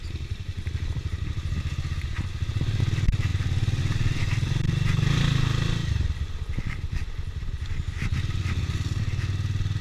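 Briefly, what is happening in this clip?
Bajaj Pulsar 200 DTSI's single-cylinder engine running as the motorcycle is ridden at low speed.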